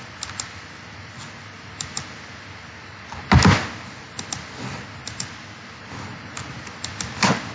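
Scattered faint clicks of a computer mouse and keyboard, mostly in quick pairs, with a louder thump a little past three seconds in and a smaller one near the end.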